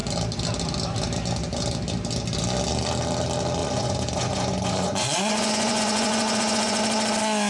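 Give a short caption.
Rally car engine at full throttle, its revs swinging up and down.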